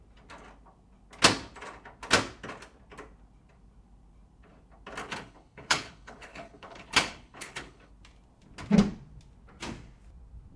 Door Open and Close, Lock
Closing, door, Flat, lock, locking, Metal, Opening, unlocking